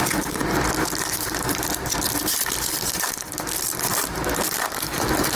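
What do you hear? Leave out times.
Foil trading-card pack wrapper crinkling and being torn open by hand: a dense, irregular crackle.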